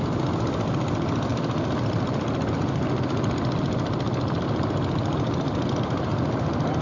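An engine running steadily at idle: a low, even rumble with no change in speed.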